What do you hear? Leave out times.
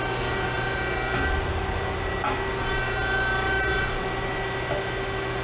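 Hydraulic pump of a Hoston 176-ton CNC press brake running with a steady, quiet hum and a few constant tones.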